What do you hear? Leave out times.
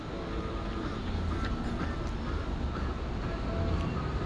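Outdoor street ambience: a steady low rumble of traffic and wind on the microphone.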